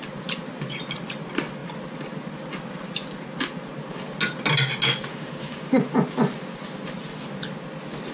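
Fork and knife clinking and scraping against a plate while eating, a few light clicks with a cluster of louder clinks about four and a half seconds in.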